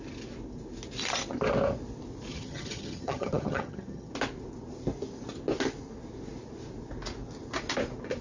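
A small knife cutting a peeled onion by hand, and plastic kitchenware being handled: scattered short clicks and knocks, a louder cluster of them about one and a half seconds in.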